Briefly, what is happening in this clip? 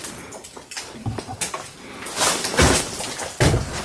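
Scattered knocks and clicks from handling an old refrigerator: its door being swung open and things on its shelves being touched.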